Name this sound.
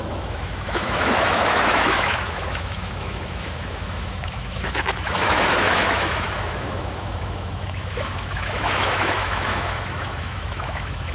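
ocean waves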